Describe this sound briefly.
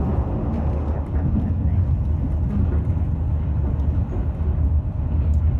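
Passenger train running along the line, heard from inside the carriage: a steady low rumble.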